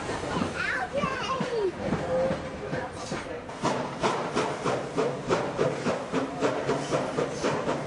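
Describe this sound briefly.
Narrow-gauge steam train on the move.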